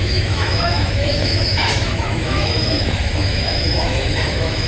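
Insects trilling in steady high-pitched tones, the lower trill pulsing on and off, over a low rumble; a brief rasping burst of noise about two seconds in.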